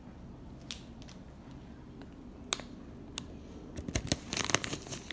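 A small clear plastic packet crinkling as it is handled and shaken out over the slime. There are a few separate crackles at first, then dense crinkling in the last two seconds.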